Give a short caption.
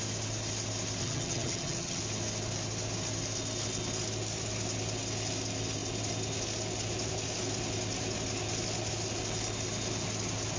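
Bell UH-1 Huey helicopter in flight, heard from inside the cabin: a steady, loud turbine and rotor drone with a strong low hum.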